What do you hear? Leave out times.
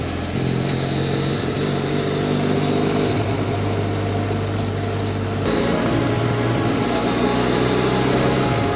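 Benelli motorcycle engine running under way, heard from the rider's position with wind rush. Its note holds steady and steps to a new pitch a few times.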